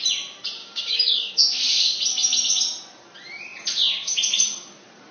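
European goldfinch of the Balkan subspecies (Carduelis carduelis balcanica) singing: bursts of rapid, high twittering and trills, with short pauses about two and a half and four and a half seconds in.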